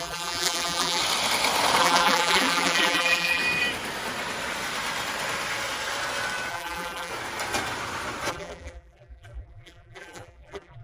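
Blue Thomas the Tank Engine toy train running along its rail track, the motor and wheels giving a steady whirring rattle that stops suddenly about eight and a half seconds in; a few faint clicks follow.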